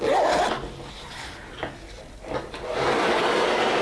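Nylon fabric of a 5.11 Rush 72 backpack rustling and rubbing as the pack is handled: a short burst about half a second in, then a longer, louder rustle in the last second as the pack is folded over.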